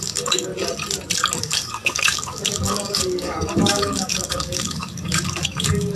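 A hand squishing and mixing rice with kadhi in a steel plate: wet squelching with many small sticky clicks.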